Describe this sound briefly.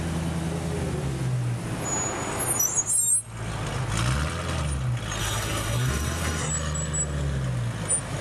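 BMW E92 M3's V8 engine revving repeatedly, its note swooping up and down.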